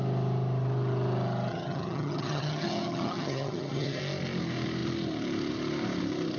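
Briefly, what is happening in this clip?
Engine of a lifted Ford F-series mud truck on big tractor tires, revving up and down over and over.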